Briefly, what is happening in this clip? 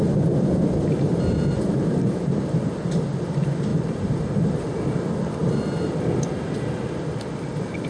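Thunder rumbling in two long rolls.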